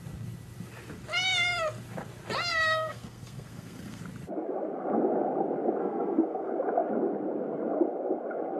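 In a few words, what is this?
cat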